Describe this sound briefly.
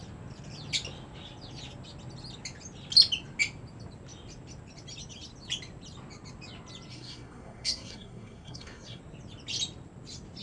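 Lovebirds chirping.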